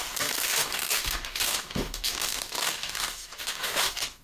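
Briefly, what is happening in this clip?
Thin plastic protective film crinkling and crackling as it is peeled off a computer's back and bunched up by hand.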